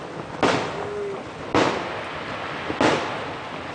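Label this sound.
fireworks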